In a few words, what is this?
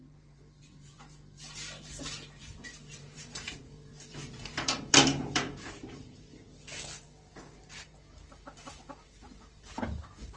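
chicken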